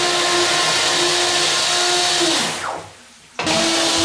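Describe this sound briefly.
Brushless electric motor of a Pro Boat Miss Geico RC boat running, its propeller churning bathtub water while water flushes through the cooling system; a steady high whine over loud water noise.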